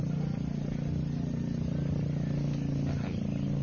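An engine running steadily and loudly at an unchanging pitch, with a thin steady high whine above it.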